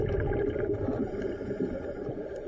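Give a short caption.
Scuba diving heard underwater: a diver breathing through a regulator.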